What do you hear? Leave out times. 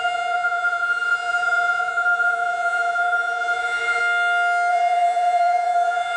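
Federal Signal 2001 rotating outdoor warning siren sounding a steady held tone with no rise or fall in pitch, its loudness swelling slightly as the rotating horn sweeps past. The siren is being tested.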